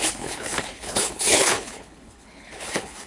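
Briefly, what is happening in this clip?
A cardboard collector's box and its plastic packaging being torn open by hand: an irregular run of ripping and crackling.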